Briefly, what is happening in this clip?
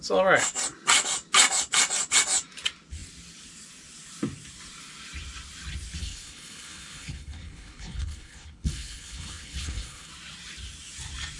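Plastic squeeze bottle of oil sputtering and spurting in a run of short, hissy bursts as it is squeezed onto an oak board.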